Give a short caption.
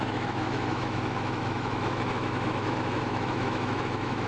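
Super Grains rice thresher running steadily while threshing rice, its engine and drum making a loud, constant drone with a dense mechanical noise on top.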